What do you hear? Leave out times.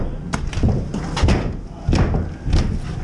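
Pike pole tearing down a drywall ceiling to reach a hidden attic fire: a string of knocks and thuds as the pole strikes and pulls and pieces of ceiling come down.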